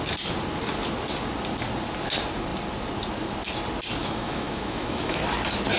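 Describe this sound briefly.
Metal climbing gear clinking: carabiners and quickdraws jangling in sharp, irregular clicks.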